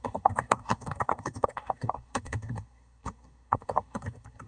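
Typing on a Chromebook keyboard: a quick run of key clicks, with a short pause about three seconds in.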